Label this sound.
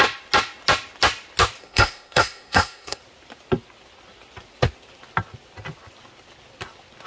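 chopping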